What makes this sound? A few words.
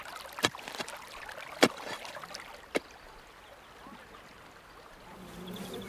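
rooster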